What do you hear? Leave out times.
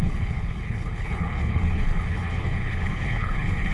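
Off-road 4x4's engine running with a steady low rumble as it drives slowly along a dirt trail, heard from a camera mounted on the vehicle.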